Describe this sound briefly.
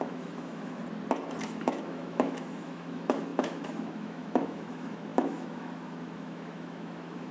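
Chalk tapping and scraping on a blackboard during writing: about a dozen short, sharp clicks at irregular intervals over a steady low hum.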